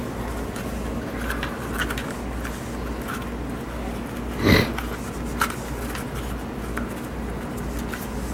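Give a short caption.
Thread being drawn through stitching holes and a leather holster being handled during hand saddle stitching: faint scattered rasps and rustles over a steady low hum.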